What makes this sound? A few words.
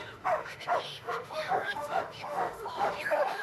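dog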